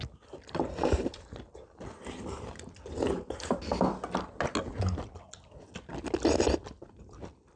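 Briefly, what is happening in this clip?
Several people eating a home-cooked Korean meal: chewing and crunching food, with chopsticks and spoons clicking against bowls and plates.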